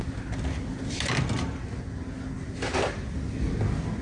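Shopping cart rattling as it is pushed and its load shifts, with two brief clatters about a second and a half apart, over a steady low store hum.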